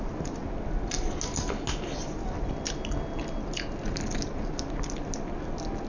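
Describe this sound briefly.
Chewing and biting on mala-sauced crayfish, with frequent irregular sharp clicks and crackles.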